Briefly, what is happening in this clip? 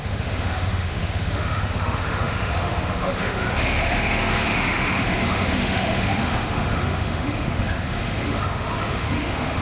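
A vehicle engine running with a steady low rumble under people's voices.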